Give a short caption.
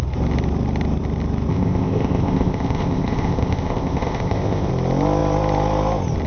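ATV engine running under load on a rough trail, its pitch rising and falling as the throttle opens and closes.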